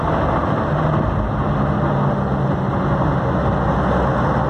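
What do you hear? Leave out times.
A car driving in city traffic: steady engine hum and tyre and road noise, the engine note shifting a little as speed changes.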